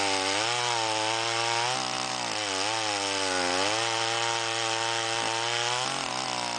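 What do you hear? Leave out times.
Jonsereds 621 two-stroke chainsaw with a 20-inch bar and skip-tooth chain cutting through a soft maple log.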